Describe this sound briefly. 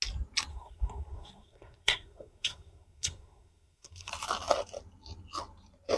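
Close-miked eating sounds: chewing of instant noodles with wet mouth clicks, and several longer noodle slurps.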